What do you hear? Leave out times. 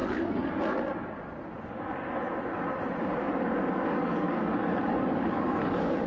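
Loud, steady jet noise from the twin engines of a Sukhoi Su-37 in flight.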